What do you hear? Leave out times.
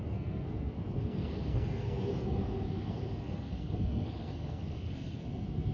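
Keihan 2600 series electric commuter train passing close by on a steel girder bridge: a loud rumble and clatter of wheels on rail.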